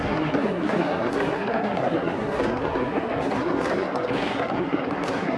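Continuous crackling and rumbling of many distant fireworks and firecrackers going off at once, a steady din in which no single bang stands out.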